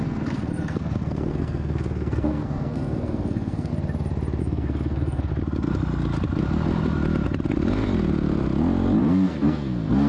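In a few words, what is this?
motorcycle engine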